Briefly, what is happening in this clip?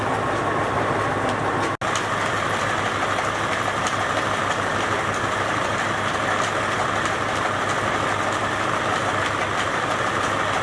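A small engine running steadily with a constant low drone that does not change in pace.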